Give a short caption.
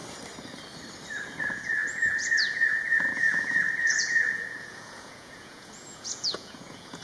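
Wild birds calling.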